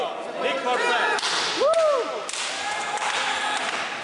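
Cloth jiu-jitsu belts lashing a man's bare back in a belt-whipping gauntlet after his promotion: a quick run of sharp cracks that grows denser about halfway through. Men yell and whoop over the cracks.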